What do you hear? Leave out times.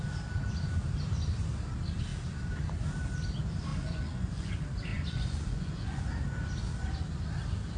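Outdoor rural ambience: scattered short bird chirps over a steady low rumble.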